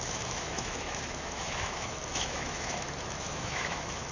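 Hands squishing and kneading a raw ground-meat meatloaf mixture in a stainless steel bowl: a few soft, wet squelches over a steady hiss.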